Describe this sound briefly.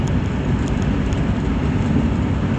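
Steady engine and road rumble heard inside the cabin of a Ford Explorer SUV cruising at about 45 mph.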